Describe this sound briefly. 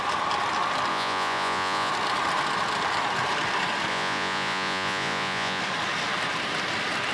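OO gauge model train running past on the track, a Bachmann Class 90 locomotive hauling mail coaches.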